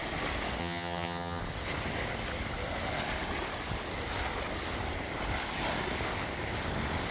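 Wind buffeting the phone microphone over the wash of sea waves, with a faint high-pitched drone running underneath.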